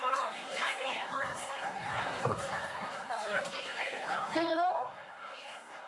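Many people talking at once in a large hall, a general party chatter with no single voice clear. One voice rises louder for a moment a little before the end.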